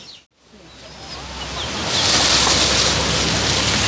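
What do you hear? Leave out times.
Knife chopping and cutting meat on a wooden block, irregular sharp knocks.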